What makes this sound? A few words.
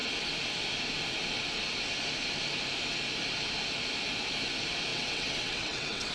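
hiss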